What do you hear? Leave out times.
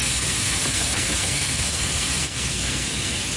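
Food sizzling in a frying pan on a gas stove.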